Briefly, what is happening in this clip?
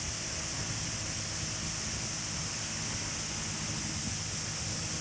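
Motorcycles cruising at highway speed: steady wind and road rush over the bike-mounted camera, with a low, even engine drone underneath.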